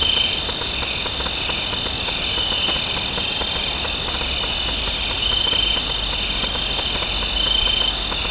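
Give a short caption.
Night insects calling.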